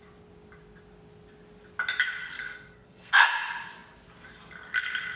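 Boxer puppy barking three times, short barks about a second and a half apart, the middle one loudest.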